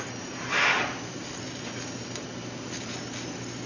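Gas stove burner flame hissing steadily under an empty grate, with one brief soft rush of noise about a second in.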